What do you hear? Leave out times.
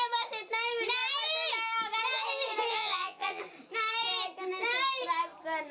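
Two children's high-pitched voices squealing and laughing without a break, shrill held cries that rise and fall in pitch.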